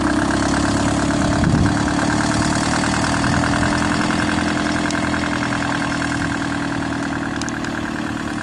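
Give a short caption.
Volkswagen van engine running.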